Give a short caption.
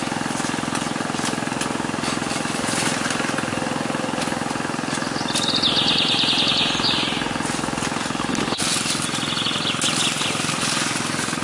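Cucumber vines and leaves rustling, with scattered sharp snaps and clicks as cucumbers are picked by hand.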